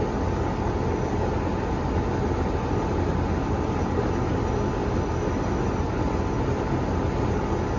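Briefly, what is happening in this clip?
Outdoor condensing unit of a residential central air conditioner running, its condenser fan and compressor giving a steady whir and hum while the system is being charged with R-410A refrigerant.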